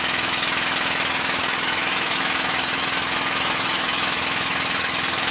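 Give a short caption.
Small boat's engine running steadily under way, with a constant rush of wind and water.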